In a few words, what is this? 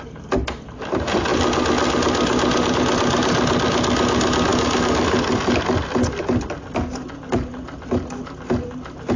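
embroidery machine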